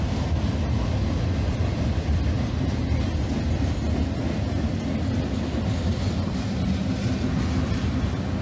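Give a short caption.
CSX mixed freight train passing close by: a steady low rumble of boxcars and tank cars rolling on steel wheels, with a few sharp clicks from the wheels on the rails.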